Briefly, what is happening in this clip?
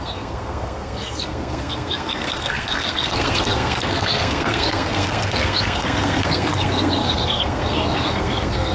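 Songbirds chirping and calling over a steady background.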